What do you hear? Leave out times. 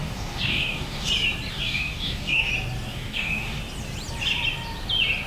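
Small birds singing in quick runs of short chirps, over and over.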